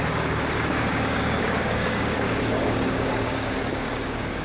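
Heavy vehicle's engine idling nearby, a steady low hum.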